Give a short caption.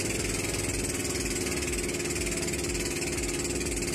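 Small motor boat (bangka) engine running steadily under way, with water rushing and spraying along the hull.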